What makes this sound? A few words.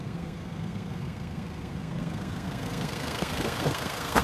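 truck engine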